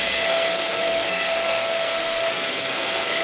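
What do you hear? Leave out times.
Deerma DX700S corded stick vacuum cleaner running steadily while its floor head is pushed over floor tiles.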